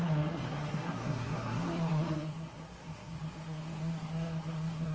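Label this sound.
car engine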